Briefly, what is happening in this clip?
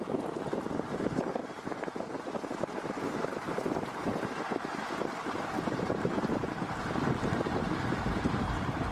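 Single-cylinder diesel engines of two-wheel walking tractors running steadily under load as they drag harrows through a flooded rice paddy, mixed with wind noise on the microphone.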